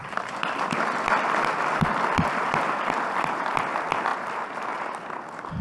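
Audience applauding, with loud, evenly spaced claps close to the microphone, about three a second, standing out over the rest; the applause dies away near the end.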